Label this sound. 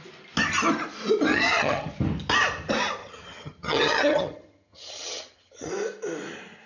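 cough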